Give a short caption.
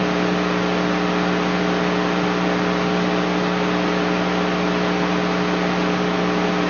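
Steady electrical mains hum: a low, even buzz of several fixed tones, unchanging throughout, with nothing else heard.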